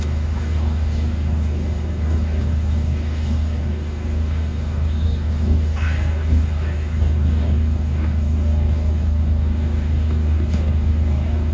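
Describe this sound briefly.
A steady low motor hum with a few fixed tones above it, like an engine running at an even speed, with a few faint clicks and a short falling call over it.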